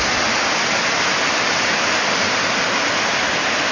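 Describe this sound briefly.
Small waterfall cascading down a rock face into a pool: a steady, even rush of falling water.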